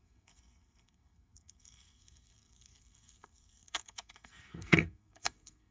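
Small scissors cutting through a sticker sheet with a faint papery hiss, then a few light clicks and a sharper knock about four and a half seconds in as the scissors are set down and the sheet is handled.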